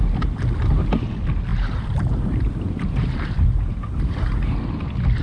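Wind buffeting the microphone in a steady low rumble, with small choppy waves slapping and splashing against the hull of a plastic fishing kayak.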